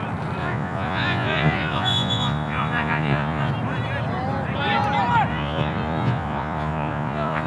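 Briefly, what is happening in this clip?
Distant shouts and calls from players and sideline spectators across an open soccer field, over a steady crowd hubbub, with a few sharp knocks in between.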